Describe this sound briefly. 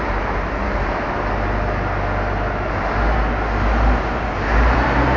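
Tour coach's diesel engine running close by: a loud, steady low rumble under a dense hiss.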